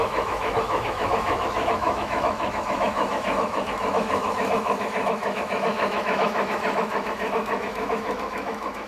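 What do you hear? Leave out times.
Gauge 1 Märklin model steam locomotive (Prussian G8 / BR 55) running with a goods train on garden track: a steady, fast-rhythmed mechanical running noise from the motor drive and wheels on the rails.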